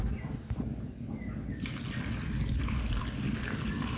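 Water poured from a jug onto cauliflower in a metal karahi; the hissing splash starts about two seconds in and keeps going. A steady, evenly pulsing high chirp of an insect runs underneath.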